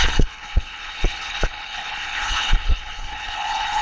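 A string of irregular sharp clicks and knocks, about eight in four seconds, over a steady hiss.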